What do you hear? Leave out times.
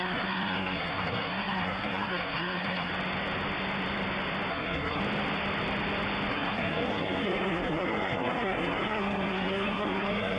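Blade 180 QX quadcopter's motors and propellers buzzing steadily at close range, with a dense rushing noise over the buzz. The pitch wavers slightly as the drone flies.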